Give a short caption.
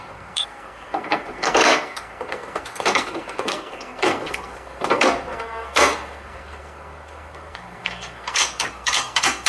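Hand tools working the bolts of a scooter's side-wheel kit frame: scattered metallic clicks and clinks of wrench on bolt and steel bracket.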